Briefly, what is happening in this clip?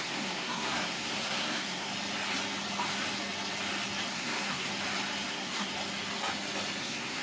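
Running water splashing on a wet concrete floor, with wet rubbing, scraping and slapping as hands scrub a snake's body clean. A steady low hum runs underneath.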